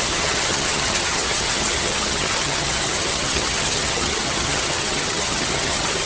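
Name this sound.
rain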